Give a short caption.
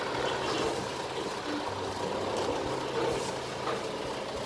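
Diesel engine of a truck-mounted concrete boom pump running steadily, with a few sharp clanks over it.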